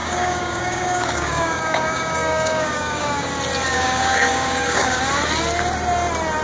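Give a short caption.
Electric drive and hydraulic pump of a battery-powered Sherpa mini loader whining over a low steady hum as it carries a concrete slab.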